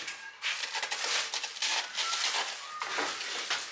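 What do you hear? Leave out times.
Crisp cracking and tearing as leaves are pulled off a head of iceberg lettuce by hand, in irregular bursts, with the odd knock of a large bowl on the counter.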